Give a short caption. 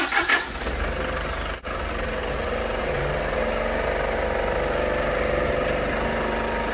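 Truck-mounted aerial lift (sky truck) running as its hydraulic boom and work basket are lowered and retracted.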